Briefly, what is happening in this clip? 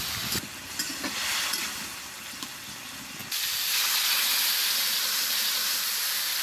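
Cauliflower florets and potato pieces tipped into hot mustard oil in a kadai: a sudden loud sizzle that carries on as a steady frying hiss.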